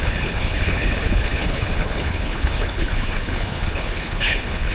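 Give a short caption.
Steady low rumble of a small fishing boat out at sea.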